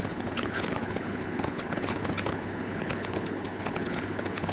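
Computer keyboard typing: quick, irregular key clicks over a low steady hum.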